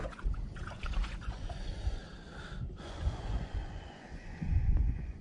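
Water splashing and sloshing against the side of a boat as hands work in the water and pull weeds off a fishing lure, over a low rumble.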